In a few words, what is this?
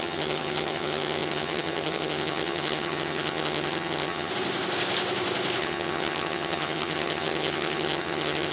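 embroidery machine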